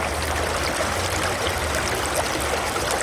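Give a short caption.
Water flowing steadily in a continuous, even rush and splash like a stream.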